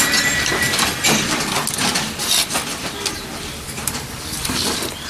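A CRT television's main circuit board being turned over by hand: scattered faint clicks and light knocks as the board and its plastic frame shift and bump against the bench.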